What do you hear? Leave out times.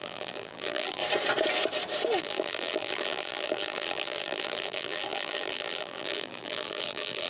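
Rapid rubbing strokes of a hand scrubbing a metal cooking pot, in runs with brief pauses.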